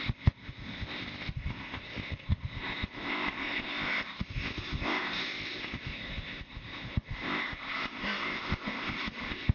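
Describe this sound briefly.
Motocross bike engine revving up and falling back again and again as the rider accelerates out of corners and shuts off into them, recorded on board the bike, with sharp knocks and rattles from the bumpy dirt track.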